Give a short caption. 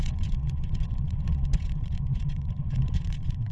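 Wind buffeting the microphone of an action camera on a road bicycle at race speed: a loud, steady low rumble with tyre-on-asphalt hiss.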